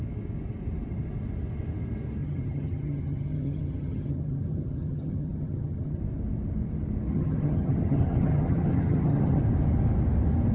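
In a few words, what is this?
jet engine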